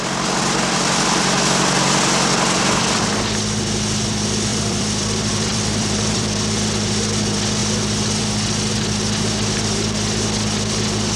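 Steady machine hum: a low drone with a hiss over it, shifting slightly in pitch about three seconds in.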